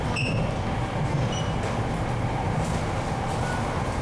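Taipei Metro C381 train running, heard from inside the car: steady low rumble of wheels and motors, with one short high tone about half a second in.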